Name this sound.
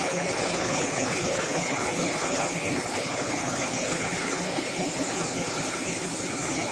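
blowtorch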